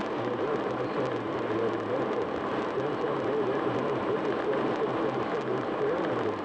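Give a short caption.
Steady road and engine noise inside a car cruising at highway speed, with faint, indistinct radio talk underneath.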